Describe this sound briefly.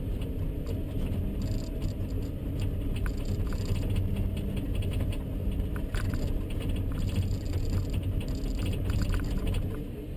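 Volvo EC140BL excavator's diesel engine and hydraulics working, heard from inside the cab as the machine swings and positions its bucket, with occasional clanks and rattles.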